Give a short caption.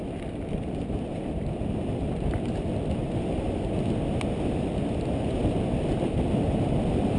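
Wind buffeting the microphone of a GoPro action camera on a mountain bike riding fast downhill, mixed with the rumble and rattle of the tyres and bike over a dirt forest track. The noise is loud and steady throughout.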